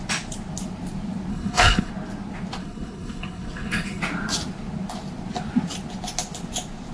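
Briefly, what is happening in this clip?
Small, irregular clicks and taps of a hand tool working thin shims into an Arrma Kraton's rear differential housing.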